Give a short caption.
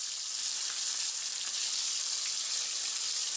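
Fish pieces coated in turmeric and salt deep-frying in hot oil in a kadai: a steady, loud sizzle of bubbling oil.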